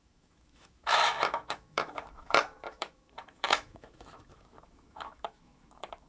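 Hop-up chamber being fitted onto the new inner barrel of an Army Armament R604 gas blowback airsoft pistol: a short scrape a little over half a second in, then a series of sharp clicks and taps of small plastic and metal parts seating together.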